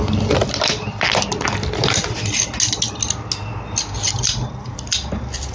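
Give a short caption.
Irregular sharp metallic clicks and snips from a handheld universal wrench being worked and turned over in the hands, some close together and some spread out.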